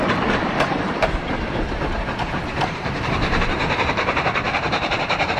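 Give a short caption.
Ex-GWR 57xx pannier tank steam locomotive L92 working a goods train past at close range: rapid exhaust beats.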